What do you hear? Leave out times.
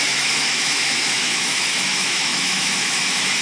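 Chevrolet V8 running on an engine dyno through tube headers, held near idle with its speed swelling up slightly a few times, while its ignition timing is checked with a timing light.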